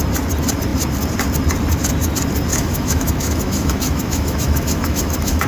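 Small screwdriver turning a tiny screw into a screw-together flow cell: a run of faint, quick ticks and scratches several times a second over a steady low hum. The screw is still running in freely, before it meets resistance.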